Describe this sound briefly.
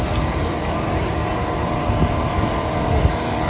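Cars driving past on a city street.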